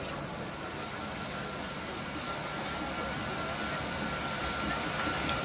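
Vintage wooden electric tram running along street rails and drawing alongside: a steady rolling rumble that grows louder, with a thin steady whine that strengthens in the second half.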